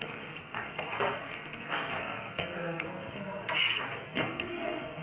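Spatula scraping and tapping on a flat tawa (griddle) as a paratha is pressed and turned, with a few short clicks, the sharpest about four seconds in.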